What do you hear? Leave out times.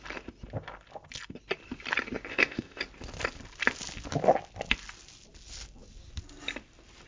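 Close-miked chewing of a mouthful of chocolate cake: a steady run of many small clicks and smacks.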